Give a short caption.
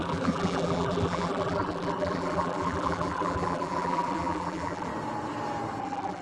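Sur-Ron X electric dirt bike's motor whining as it rides.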